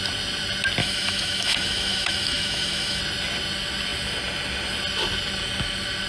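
Sharp taps of a fingertip on an iPad touchscreen, three loud clicks in quick succession in the first couple of seconds and a few lighter ones, over a steady faint hiss.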